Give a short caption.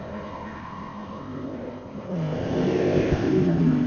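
Historic competition cars driven hard on a mountain hillclimb, engines revving and changing pitch through the gears as they pass, with some tyre squeal.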